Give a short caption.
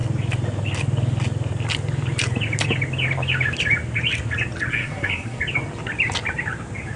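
Close mouth sounds of someone eating rice and fish by hand, wet chewing and smacking clicks throughout. Chickens in the background.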